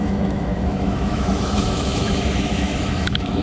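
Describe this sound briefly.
Gas package unit running with its newly replaced induced draft motor.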